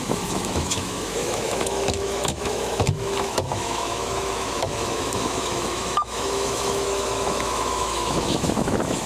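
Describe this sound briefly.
Boat engine idling steadily, with a few sharp clicks.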